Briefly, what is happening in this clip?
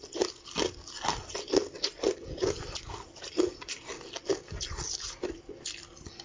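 Close-miked crunching and chewing: a person biting into hard, crunchy sweets, bite after bite in bouts with short pauses between them.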